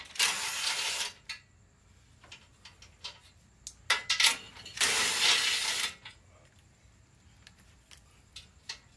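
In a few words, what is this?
impact driver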